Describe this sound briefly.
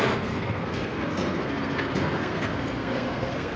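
An SUV driving slowly past on a dirt and gravel road: tyres on loose stones and the engine running, an even, noisy rumble.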